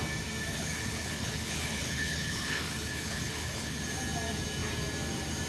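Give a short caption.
TIG welding arc on 4-inch carbon steel pipe, giving a steady buzzing hiss with a low hum under it as the torch's ceramic cup is walked along the cap pass. A few light clicks come through now and then.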